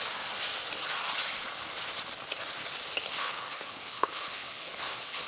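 Chicken pieces in masala sizzling in a kadai as a thin stream of water is poured in, with a few faint clicks.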